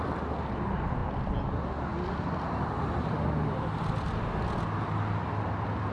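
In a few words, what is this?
traffic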